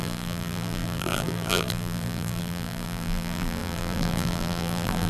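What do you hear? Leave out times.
A motor running steadily with a low hum that shifts pitch a few times.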